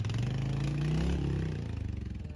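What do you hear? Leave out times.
Motorcycle engine revving as the bike pulls away.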